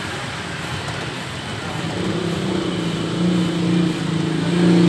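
Double-ended bench grinder with a wire brush wheel running, a steady motor hum that grows stronger and louder from about two seconds in.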